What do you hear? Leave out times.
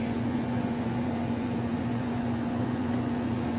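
A steady mechanical hum with one strong constant low tone, running without a break.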